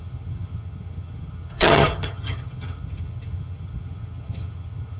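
Kitchen tongs handling boiled pork ribs: one sharp knock about two seconds in, then a few light clicks, over a low steady hum.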